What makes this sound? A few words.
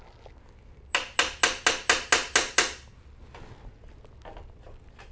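mallet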